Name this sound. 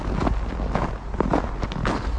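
footsteps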